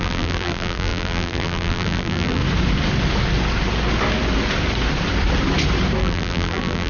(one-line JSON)
{"title": "U Kněžské louky, Praha, Česko - Rainy day, quiet household", "date": "2019-07-21 09:43:00", "description": "Light rain outside, water drips, dishes clack in the kitchen. Rain intensifies and clears again. Bird chirps.\nZoom H2n, 2CH, set on a shelf near open balcony door.", "latitude": "50.09", "longitude": "14.49", "altitude": "256", "timezone": "Europe/Prague"}